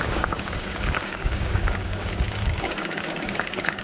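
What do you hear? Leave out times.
Plus-tyre mountain bike rolling along a dirt trail.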